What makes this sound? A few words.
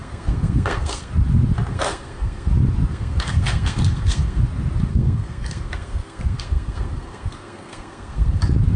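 toy car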